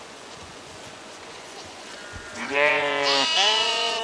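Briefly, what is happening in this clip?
Sheep bleating.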